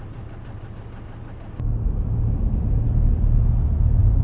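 Car driving, heard from inside the cabin: a steady low rumble of engine and road noise that starts abruptly about two seconds in, after a quieter stretch of faint outdoor background.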